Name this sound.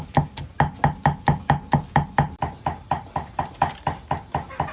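knife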